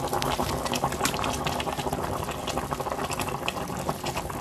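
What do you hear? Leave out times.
Pot of oxtail and tomato stew boiling on the hob: a steady bubbling with many small pops.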